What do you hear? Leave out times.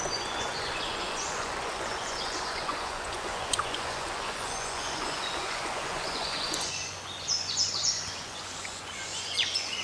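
Flowing creek water, a steady rush that shifts in loudness a few times, with small birds chirping now and then.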